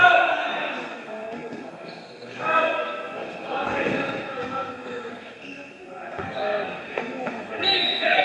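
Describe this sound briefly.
Basketball bouncing on a gym floor during play, with sharp impacts scattered through, and voices of players and spectators echoing in a large hall.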